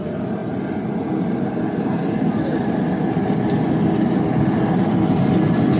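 A steady low roar that grows gradually louder.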